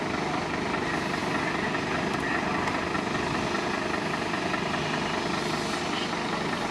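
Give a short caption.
Fire engine's diesel engine running steadily at a constant speed, driving its water pump while fed from a street hydrant.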